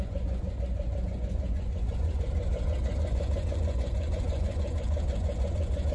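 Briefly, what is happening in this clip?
1976 Ford F-250 engine idling steadily, soon after being started for the first time in about a month.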